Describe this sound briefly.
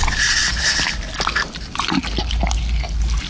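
A large knife blade digging and scraping into packed riverbank soil, with irregular crunches and knocks.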